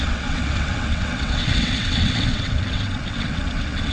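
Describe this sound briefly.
Motorcycle riding at road speed, its engine running steadily under wind rushing over the microphone.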